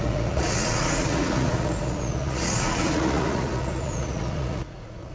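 Diesel pickup engine at idle, revved hard twice in quick succession, each rev carrying a high whistle that rises and then falls. It drops back to idle about four and a half seconds in.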